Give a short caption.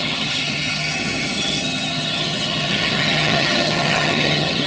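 Quadcopter drone's motors and propellers whining steadily.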